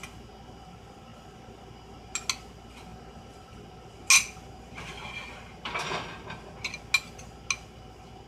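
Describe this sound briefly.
Metal spoon clinking against a glass bowl while sauce is scooped out and spooned onto a plate: about ten sharp, separate clinks.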